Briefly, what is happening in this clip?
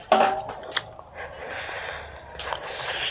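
A person eating mutton curry and rice by hand, close to the microphone: wet chewing with irregular sharp smacks and crunches.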